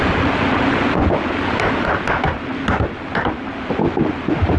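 Wood knocking on wood: a run of about a dozen sharp, irregular knocks starting about a second in, as the dry-fitted log joints of a door panel are tapped together. Some knocks ring briefly; a steady hiss lies underneath.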